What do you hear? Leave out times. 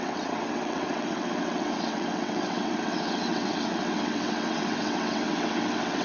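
Scania R580 truck's V8 diesel running steadily as it pulls a lowboy trailer loaded with an excavator, a continuous engine drone that grows gradually louder as the truck draws near.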